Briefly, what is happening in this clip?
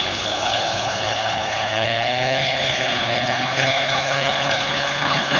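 Stihl two-stroke chainsaw running at high revs while cutting through stacked framing lumber, its pitch sagging and recovering under load.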